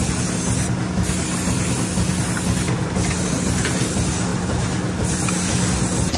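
Aerosol spray can hissing in long sprays with brief breaks about every two seconds, over a steady low machine hum.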